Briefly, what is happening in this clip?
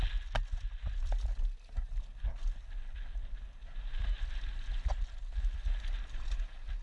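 Wind buffeting a helmet-mounted camera's microphone during a fast downhill mountain-bike descent, over tyre noise on dry dirt trail. A few sharp knocks from the bike hitting bumps.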